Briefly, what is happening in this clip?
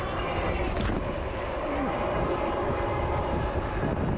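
City street traffic heard from an electric bike riding along in it: a steady, loud low rumble with a hum of several steady tones over it.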